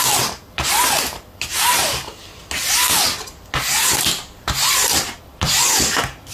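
A folded tissue and hand rubbing across the plastic protective sheet of a diamond-painting canvas, smoothing it flat in about eight sweeping strokes, roughly one a second, each a hiss with a faint rising-and-falling squeak.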